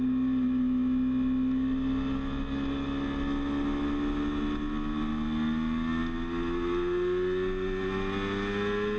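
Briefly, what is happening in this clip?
Sport motorcycle engine running under way at track speed.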